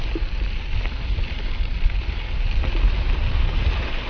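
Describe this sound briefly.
Mountain bike rolling downhill on a rocky dirt trail: tyres crunching over the ground and the bike rattling, with scattered clicks of small stones, under a heavy low rumble of wind on the microphone.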